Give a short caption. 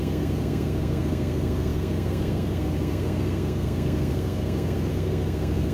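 GE GTW720BSN0WS top-load HE washing machine running steadily in its final spin, a constant motor hum with a fixed set of pitches that never changes.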